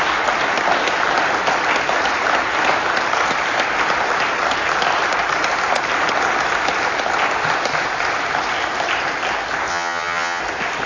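Audience applauding a chamber ensemble's performance, a steady dense clapping that dies away near the end.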